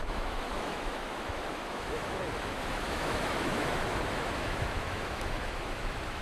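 Small waves breaking and washing up on a sandy beach: a steady hiss of surf that swells about halfway through, with wind rumbling on the microphone.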